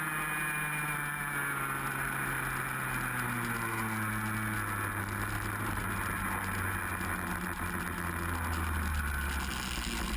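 125 cc two-stroke racing kart engine heard onboard, its pitch falling steadily as the kart slows down, ending as a loud low drone.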